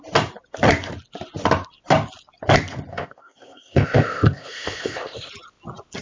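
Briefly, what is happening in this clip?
A Creative Memories Border Maker with the Home Sweet Home edge cartridge, pressed again and again as it is stepped along the edge of dark blue paper.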